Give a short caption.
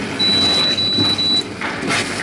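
Sauce sizzling in a nonstick pan as cornflour slurry is poured in and stirred through with a silicone spatula, the gravy starting to thicken. A few sharp taps of the spatula against the pan.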